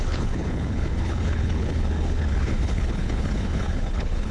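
Motorcycle engine running at steady low revs while ridden downhill, with a rushing haze of wind noise over it. The engine note drops a little about halfway through.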